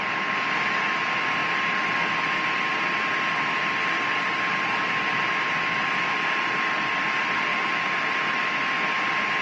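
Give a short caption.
Steady hiss with a thin, steady whine running through it; nothing else happens.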